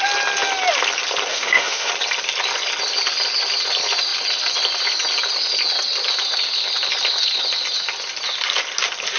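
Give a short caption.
Breadfruit slices deep-frying in hot coconut oil in a metal wok. It starts with scattered crackling pops from the hot oil.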